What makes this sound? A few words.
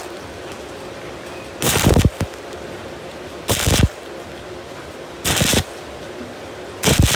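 arc welder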